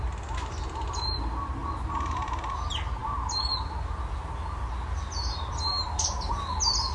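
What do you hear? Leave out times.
Birds chirping.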